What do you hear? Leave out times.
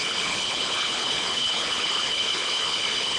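Jet fighter engine noise: a loud, steady roar with a high whine.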